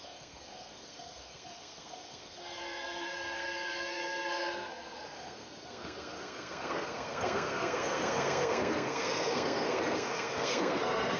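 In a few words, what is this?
train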